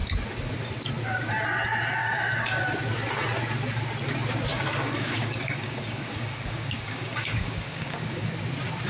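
A rooster crows once, a call about a second and a half long starting just over half a second in. A steady low hum runs underneath, with a short thump right at the start and faint scattered clicks.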